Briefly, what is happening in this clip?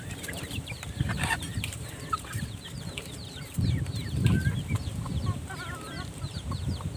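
Chickens clucking now and then over many short, high chirps of small birds, with a low, uneven rumble of wind on the microphone.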